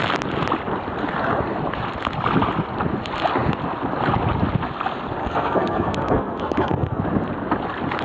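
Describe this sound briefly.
Gale-force wind rushing over a waterproof camera worn by a sea kayaker, with water splashing around the kayak. Frequent sharp knocks and splashes come through the rush.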